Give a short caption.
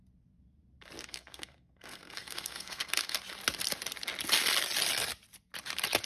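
Crinkling and tearing of L.O.L. Surprise blind-bag packaging being opened by hand: tissue paper and crinkly plastic wrappers crumpled and torn open. It comes in a short burst.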